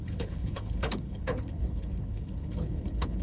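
Scattered raindrops striking the car's windshield and body as sharp, irregular ticks, about two or three a second, over a steady low rumble.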